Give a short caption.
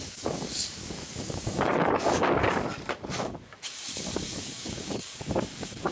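Sandblaster nozzle hissing steadily as it blasts abrasive onto an old 1966 Mustang sheet-metal part.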